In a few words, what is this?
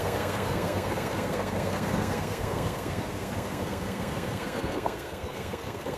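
combine harvester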